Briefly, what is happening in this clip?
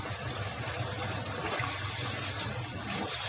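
Chicken and vegetables simmering in a wok on a gas stove: a steady bubbling hiss over a low hum.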